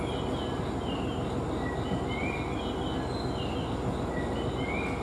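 Low steady rumble of a JR East 701 series electric train approaching slowly at low speed, with short high chirps repeating in phrases about every two and a half seconds.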